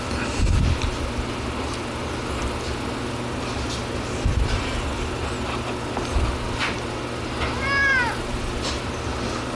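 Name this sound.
cat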